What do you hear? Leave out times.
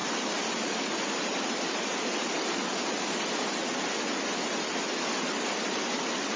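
Swift river rushing steadily over rocky rapids, an even, unbroken water noise.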